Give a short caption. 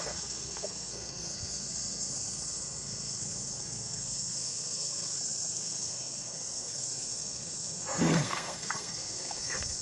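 Steady high-pitched chorus of insects droning throughout.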